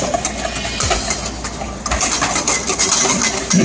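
Wire whisk beating thickened custard in a stainless steel bowl, the wires clicking rapidly against the metal, with a short low scraping sound near the end.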